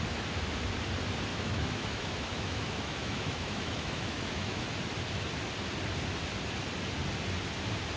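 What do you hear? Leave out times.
Rain falling on a dense forest canopy, a steady even hiss.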